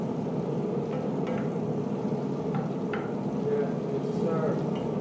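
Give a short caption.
Small Yukon Gold potatoes, garlic cloves and butter sizzling steadily in a cast-iron skillet on a pellet grill while a wooden spatula stirs them, with a few short scrapes and knocks of the spatula, over a steady hum.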